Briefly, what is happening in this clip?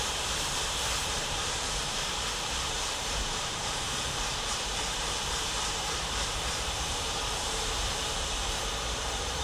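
Rebuilt Bulleid West Country class steam locomotive 34046 Braunton hissing steam in a steady roar, with a low rumble underneath.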